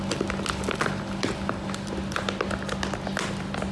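Clear plastic standing pouch crinkling as hands handle it and work along its top seal: irregular small crackles with a few sharper clicks.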